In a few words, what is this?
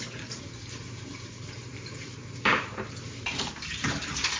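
kitchen knife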